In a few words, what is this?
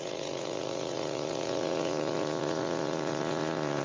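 Tesla coil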